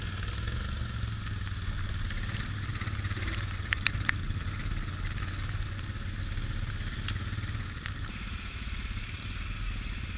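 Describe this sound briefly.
ATV engine running at steady trail speed.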